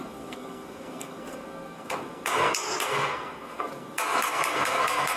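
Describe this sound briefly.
MIG welder stitch-welding a sheet-steel outer sill panel.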